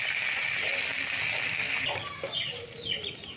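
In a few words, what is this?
chicken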